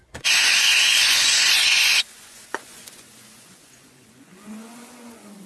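A loud burst of hissing spray, just under two seconds long, blasting out the crankcase's main-bearing bore to clean it, then cutting off suddenly. A single faint click follows.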